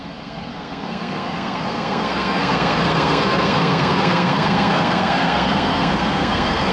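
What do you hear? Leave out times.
TransPennine Express Class 185 diesel multiple unit running in alongside the platform.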